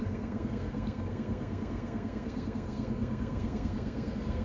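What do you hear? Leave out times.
Panasonic NA-FD10X1HRM top-load washing machine in its final spin, its inverter motor and belt-driven tub spinning steadily at speed to wring water from the load.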